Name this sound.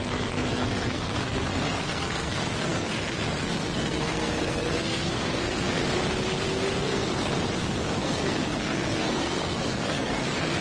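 wind noise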